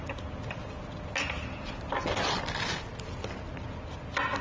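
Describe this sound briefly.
Straps and fasteners of a fire engine's vinyl hose bed cover being undone and the cover handled: a string of sharp clicks and knocks, with a few longer rustling scrapes of the cover material.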